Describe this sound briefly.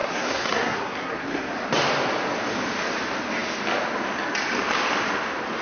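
Ice hockey play: skate blades scraping and hissing on the ice, with sharp knocks of sticks and puck.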